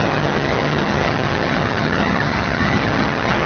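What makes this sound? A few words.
ocean waves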